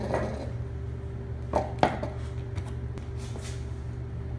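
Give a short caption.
Clinks and knocks of a 545RFE transmission's aluminium valve body and solenoid pack being lifted off the case and handled.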